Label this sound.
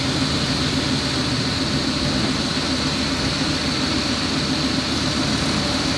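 car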